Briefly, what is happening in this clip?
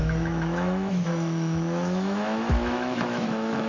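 Car engine held at high revs with tyres squealing, the engine note holding fairly steady, climbing slightly.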